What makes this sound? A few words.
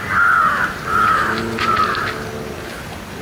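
crow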